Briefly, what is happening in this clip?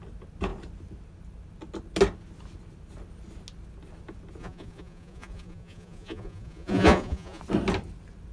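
Chainsaw parts and hand tools being handled during reassembly.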